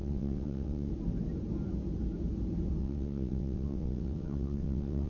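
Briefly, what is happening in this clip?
Steady low rumble heard inside the cabin of a Boeing 737-800 taxiing, its CFM56 engines at low taxi thrust.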